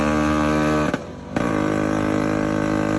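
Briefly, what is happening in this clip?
Steady engine drone of motor scooters riding along a road, holding a near-constant pitch.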